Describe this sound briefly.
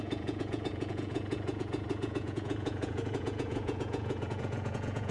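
Yamaha WR200's two-stroke single-cylinder engine idling steadily, with a fast, even pulsing beat.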